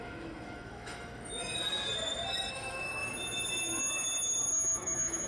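Train wheels squealing against the rails as a train moves slowly along the neighbouring platform track. Several high, shrill tones set in about one and a half seconds in and grow louder toward the end, over a low rumble.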